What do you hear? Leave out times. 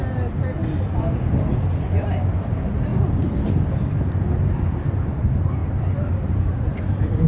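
Steady low rumble of street traffic, with people's voices talking nearby.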